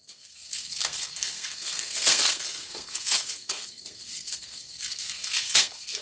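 Product packaging being handled and opened by hand: irregular rustling and crinkling, with several sharper crackles.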